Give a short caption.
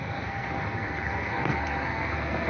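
Steady hum and rumble of motor vehicles in the background, with a few faint steady whining tones in the first part, and a single sharp knock late on.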